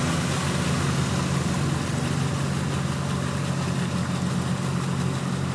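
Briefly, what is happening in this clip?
Compact tractor engine running steadily under load while the tractor drags its cage wheels and levelling board through a flooded rice paddy, with mud and water churning.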